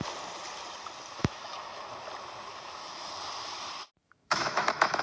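Steady rushing and flowing water, cut off suddenly twice by brief silences, with a single sharp click about one and a half seconds in. Near the end, dense fireworks crackling starts.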